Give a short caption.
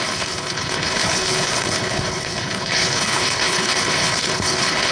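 Stick-welding arc from a Multipro EG 200A SC inverter welder crackling and sizzling as the electrode burns.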